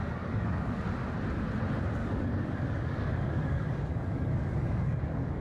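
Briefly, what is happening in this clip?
Boeing 747 freighter's jet engines running at high power on the runway: a loud, steady deep rumble, with wind buffeting the microphone.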